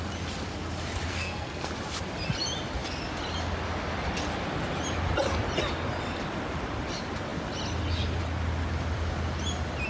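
Outdoor background: a steady low hum with scattered short, high bird chirps, and a single brief sharp sound about five seconds in.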